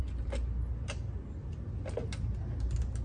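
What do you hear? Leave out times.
Screws being turned in by hand through a hose reel's wall bracket: irregular small clicks and scrapes of metal, with no steady rhythm. A steady low rumble of background noise runs underneath.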